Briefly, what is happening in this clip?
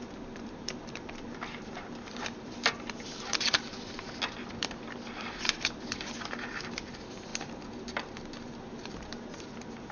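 Green origami paper being folded by hand: soft rustling and crisp creasing clicks in short, scattered bursts, with a few sharper snaps, over a faint steady hum.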